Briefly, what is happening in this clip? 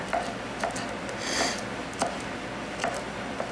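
Kitchen knife slicing a soft avocado on a wooden cutting board: about seven faint, irregular taps as the blade goes through and touches the board.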